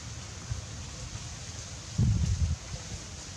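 Wind on the microphone: a steady low rumble with a light hiss, and a louder low buffet lasting about half a second a little past halfway.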